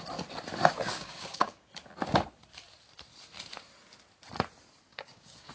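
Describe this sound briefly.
Clear plastic wrapping and a paper sheet crinkling and rustling in irregular bursts as a small hot air gun is unpacked by hand from its cardboard box.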